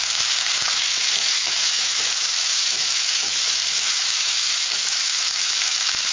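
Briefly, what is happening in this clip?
Chopped onion, tomato and green chilli sizzling steadily in hot oil in a nonstick pan while a wooden spatula stirs them.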